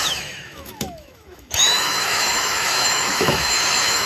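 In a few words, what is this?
vacuum cleaner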